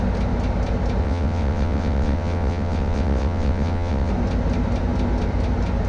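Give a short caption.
Diesel engine of a Tadano ATF 180G-5 all-terrain crane running steadily at an even speed, with no revving.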